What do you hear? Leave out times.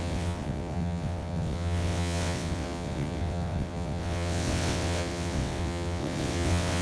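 Wind buffeting the microphone on a moving boat over the steady low rumble of its engine.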